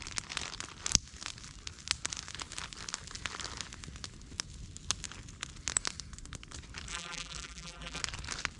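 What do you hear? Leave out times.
Wood campfire crackling and popping, with a plastic package crinkling as sausages are laid on the wire grill over the flames.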